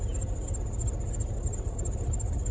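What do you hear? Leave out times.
Insects chirring: a steady, high-pitched trill with a fine rapid pulsing, over a low rumble and a few faint clicks.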